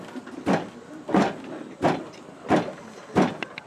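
Long wooden pestle pounding in a tall wooden mortar: six steady, evenly spaced thuds, about one every 0.7 seconds.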